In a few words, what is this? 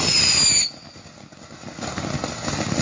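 firework fountain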